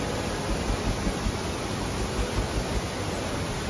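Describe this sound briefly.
Large waterfall cascading onto boulders: a loud, steady rush of white water.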